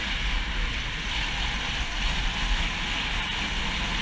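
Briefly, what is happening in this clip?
Wind buffeting a moving camera's microphone in a steady low rumble, over the continuous hiss of sliding fast down packed snow on a ski run.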